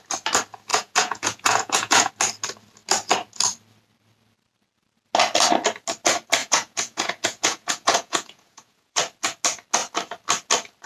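Rapid, even clicking from a hand screwdriver as it tightens screws into the plastic cyclone assembly of a Dyson Cinetic Big Ball vacuum, about four clicks a second. The clicking stops for about a second and a half near the middle, then goes on.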